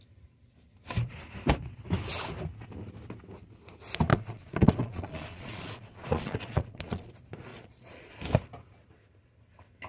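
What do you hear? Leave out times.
Gloved hands working a new bulb and its plastic cover into the back of a 2015 Chevy Equinox headlight housing: irregular scraping, rustling and clicking, broken by a couple of short pauses.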